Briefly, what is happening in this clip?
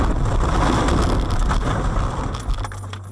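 A car leaving a snowy road and rolling over, heard from inside the cabin: a loud continuous rumble full of knocks and clatter from the impacts.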